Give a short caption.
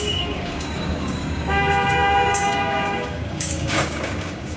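Steel spokes clinking in short, scattered clicks as they are threaded one by one into the flange holes of an electric bicycle hub motor, over a steady low rumble.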